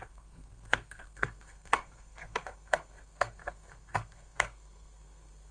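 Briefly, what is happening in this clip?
Small screwdriver loosening the screws on a laptop's plastic base: faint, scattered clicks and taps of the driver and hands on the case, a few of them sharp, with stretches of light scratchy ticking as the screws are turned.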